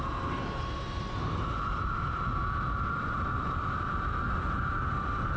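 Sur-Ron electric dirt bike's motor and drivetrain whining steadily as it is ridden at road speed, growing louder about one and a half seconds in, over wind rumbling on the microphone.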